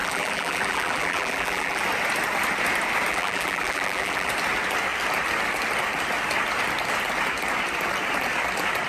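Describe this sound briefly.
Audience applauding steadily.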